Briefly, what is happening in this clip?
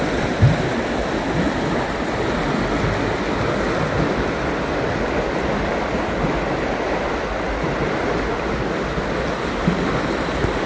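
Shallow river flowing steadily: an even rush and ripple of water.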